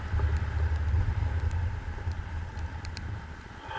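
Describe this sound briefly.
Steady wind noise on an action camera's microphone during a tandem paraglider flight.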